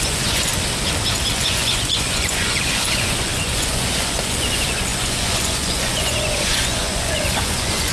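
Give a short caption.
Several birds chirping and calling over steady open-air background noise, with short high chirps throughout and some lower warbling calls.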